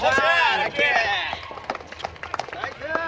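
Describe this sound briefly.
Soft tennis rubber ball being struck back and forth by rackets in a doubles rally, a string of sharp pops, with players' shouts and voices.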